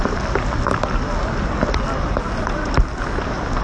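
Background murmur of a crowd walking and talking in rain, with scattered sharp taps, one louder tap about three seconds in.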